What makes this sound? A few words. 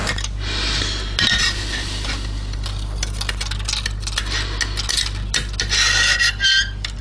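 feeler gauge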